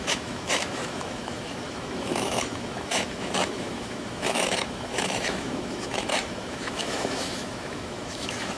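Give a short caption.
Small carving knife slicing chips from a wooden figure.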